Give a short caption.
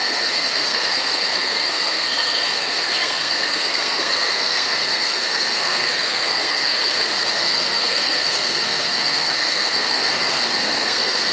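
Insects chirring steadily in a continuous high trill.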